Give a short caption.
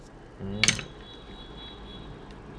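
Small stiff brush scrubbing a phone's circuit board in rapid, even strokes.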